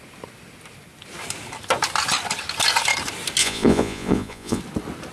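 Hard plastic transforming robot toy handled and turned over in the hand: scattered light clicks and knocks of its plastic parts, starting about one and a half seconds in.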